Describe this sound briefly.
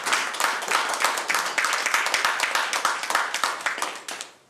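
Audience applauding.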